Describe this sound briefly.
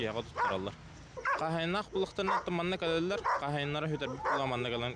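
A man talking, with dogs barking in the background at a dog shelter's kennels.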